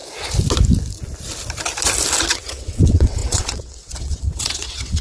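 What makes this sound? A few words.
camera handling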